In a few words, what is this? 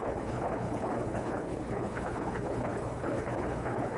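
freight train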